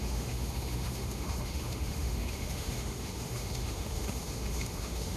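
Small pump-fed water feature trickling steadily: water spills from a tilted pot into a one-foot basin.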